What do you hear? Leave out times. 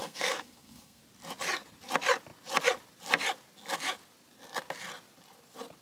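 Knife slicing a tomato on a wooden cutting board: a string of short, irregular cutting strokes, each knocking lightly against the board.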